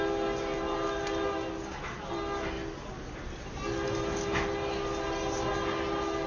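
Locomotive air horn sounding a chord of several tones, heard from inside a passenger car: a long blast that ends about one and a half seconds in, a short blast, then another long blast. The long, short, long run is the closing part of the standard grade-crossing horn signal.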